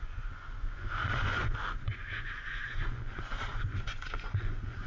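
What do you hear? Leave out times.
Wind buffeting the microphone of a helmet-mounted GoPro and skis scraping over hard-packed snow during a fast descent of a steep slope. The rushing and scraping swell and fade unevenly, with a few sharp scrapes.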